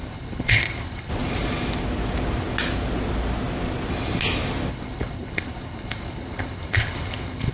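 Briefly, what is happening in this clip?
Irregular sharp metallic clicks and taps of a thin steel tool working at the back of a Miwa DS wafer lock cylinder, handled on a stone bench top.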